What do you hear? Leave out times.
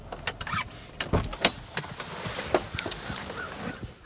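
Chevrolet SUV's engine running at low speed as it tows an enclosed aluminum trailer forward and stops. There are several loud clunks and rattles.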